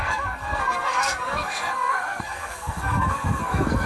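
A large flock of geese honking continuously in flight, many calls overlapping into a dense chorus. There are low rumbles on the microphone about three seconds in.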